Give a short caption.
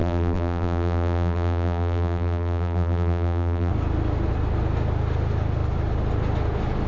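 Small ride-on tandem drum roller's engine running steadily as the roller drives over a gravel base, heard from the operator's seat as a loud, even low hum.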